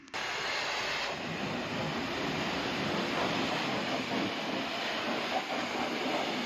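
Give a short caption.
High-pressure washer jet spraying against a car's underbody and wheel: a loud, steady hiss.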